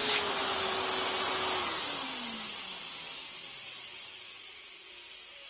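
Goblin Aquavac 620 wet-and-dry vacuum cleaner, running on a Vax New Wave 1100 motor, with a steady whine and a strong rush of air. About one and a half seconds in, the motor winds down: the whine falls in pitch and the rush of air fades away.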